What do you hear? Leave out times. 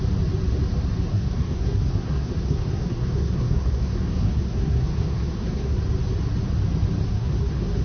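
Continuous hiss of a compressed-air spray gun laying paint, over the steady low rumble and hum of the spray booth's ventilation.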